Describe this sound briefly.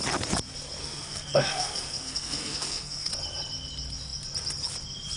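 Night insects, crickets, trilling in a steady high pulsing buzz, with short high chirps now and then.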